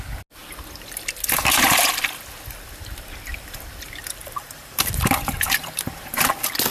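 Water splashing and sloshing in a plastic bucket as fish are handled and lifted out of it: one loud splash about one and a half seconds in, then a run of splashes near the end.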